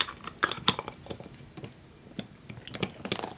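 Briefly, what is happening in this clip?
Scattered light clicks and taps of small metal brake-caliper parts being picked up, set down and fitted together on a workbench, in a few short clusters.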